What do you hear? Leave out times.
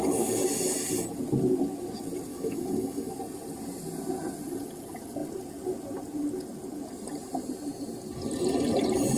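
Underwater recording of a scuba diver's breathing.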